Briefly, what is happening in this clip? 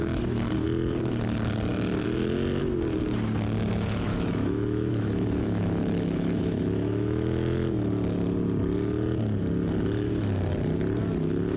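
Racing ride-on lawn mower's engine heard from the driver's seat, running hard, its pitch rising and falling again and again as the throttle is opened and eased around the dirt track.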